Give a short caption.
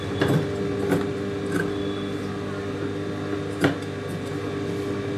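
Large steel tailor's shears trimming cloth on a table, with scattered snips and clicks of the blades. Under them runs a steady electric hum.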